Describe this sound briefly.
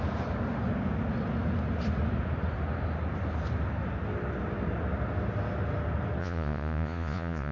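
Steady outdoor background of distant road traffic.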